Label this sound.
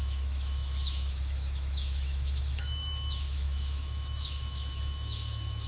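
tuning fork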